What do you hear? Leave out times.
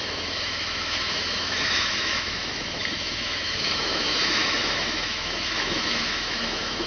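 Small sea waves breaking and washing up the beach.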